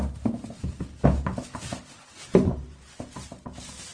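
Thin plastic trash bag rustling and crinkling as it is pushed into the tabs of a plastic bin rim, with three sudden dull bumps about a second apart.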